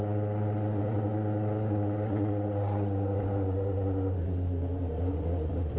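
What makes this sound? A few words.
motorcycle engine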